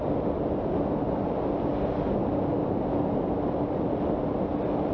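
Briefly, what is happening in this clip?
Steady rush of airflow over the onboard camera of a Bixler 3 RC plane in flight, with the faint even hum of its electric motor and propeller running at constant throttle.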